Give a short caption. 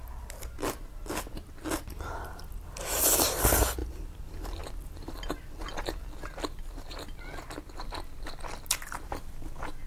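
Close-miked eating: crisp crunching and wet chewing of fried noodles and raw cucumber slices, in many short bites.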